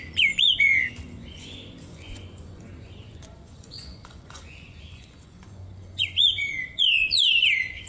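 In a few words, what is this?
songbird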